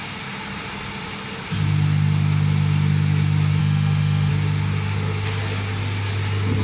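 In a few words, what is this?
processing machinery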